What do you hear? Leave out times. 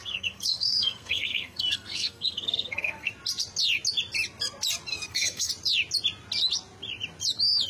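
Oriental magpie-robin (kacer) singing without pause: a fast, unbroken run of varied high phrases with only the briefest gaps.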